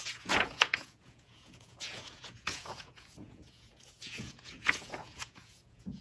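Pages of a hardcover picture book being turned and smoothed flat by hand: several soft paper swishes and rustles, with a couple of sharper flicks among them.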